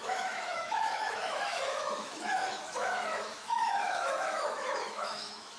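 Dogs yelping and whining: a run of short, high, pitched calls, several of them falling in pitch, that fades out near the end.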